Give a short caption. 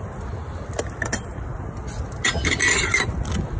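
Water poured from a kettle into a stainless steel cup of pine needles to brew pine-needle tea, with sharp clinks and knocks of camp cookware.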